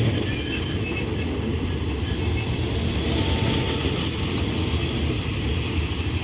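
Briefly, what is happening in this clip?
Diesel-electric passenger train arriving.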